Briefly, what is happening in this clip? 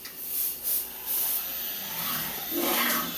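Mac 140/50 CNC profile processing centre at work.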